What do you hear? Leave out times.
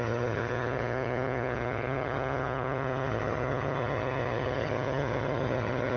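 Paramotor engine and propeller of a powered paraglider droning overhead, its pitch sliding slowly up and down as the craft passes.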